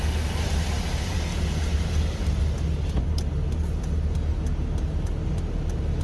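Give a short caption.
Steady engine drone and tyre noise on a wet, slushy road, heard from inside the cab of a four-wheel-drive vehicle.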